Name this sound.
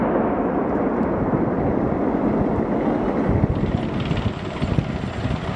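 tank gun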